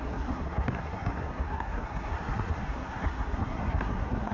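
Vehicle driving, with a steady low engine and tyre rumble and frequent small knocks and rattles from the bumps.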